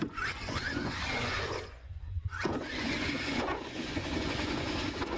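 Radio-controlled monster truck's motor revving, its pitch sweeping up, with dirt noise from the tyres. The throttle drops off briefly about two seconds in, then the motor revs again.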